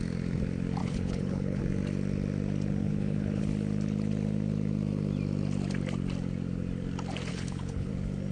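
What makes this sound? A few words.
engine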